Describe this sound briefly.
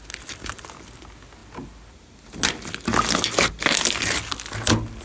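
Pink glitter slime being kneaded, squeezed and stretched by hand, giving off sticky crackling and clicking sounds in three long runs with quieter pauses between.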